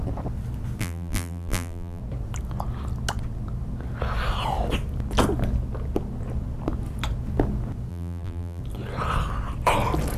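Close-miked mukbang eating sounds: chewing with many sharp, wet mouth clicks, and about ten seconds in a bite into a whole cooked octopus, over a steady low hum.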